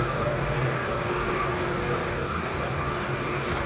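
A steady mechanical hum with an even hiss under it, with a faint sizzle from raw chicken mince in hot oil in the pan.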